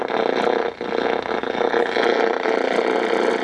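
Static from a 1970 Motorola solid-state AM/FM clock radio's speaker as its dial is turned between stations, with a steady tone running through it and a brief dropout about a second in.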